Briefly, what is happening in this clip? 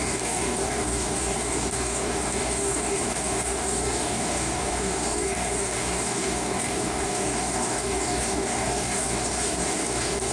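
Steady trickling and bubbling of aquarium water from the tank's filtration, over a constant low hum.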